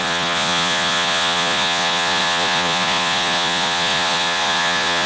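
Handheld hair dryer blowing steadily on damp short hair, a constant rush of air with a thin high motor whine.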